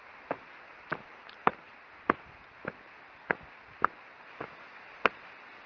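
Footsteps on a stony dirt forest path: sharp, evenly paced steps at walking speed, a little under two a second, over a steady hiss.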